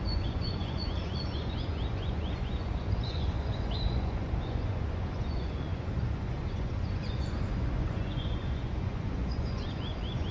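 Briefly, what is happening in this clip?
Songbirds singing in rapid trills of repeated high notes, several phrases spread through.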